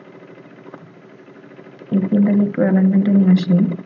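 Voice-over speech only: low background hiss for about two seconds, then the narrator speaks for about two seconds in drawn-out, level-pitched syllables.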